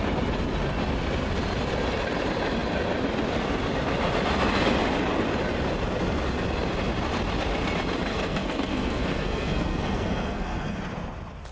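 Freight train's boxcars rolling past close by, a steady noise of steel wheels running on the rails. The sound drops away sharply near the end.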